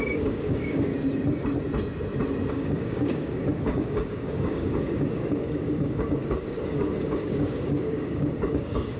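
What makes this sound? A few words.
train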